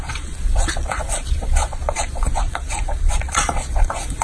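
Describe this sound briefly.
Baby macaque chewing and smacking on mouthfuls of fruit, close up: a steady run of quick, wet clicks and crunches.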